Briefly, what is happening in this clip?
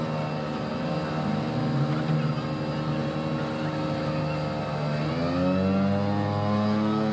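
Heavy excavators fitted for pile work, running with a steady mechanical drone.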